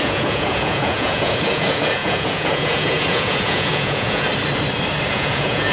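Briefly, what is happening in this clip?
Intermodal freight cars loaded with trailers and containers rolling past: a steady rumble and clatter of steel wheels on the rail, with brief high wheel squeals now and then.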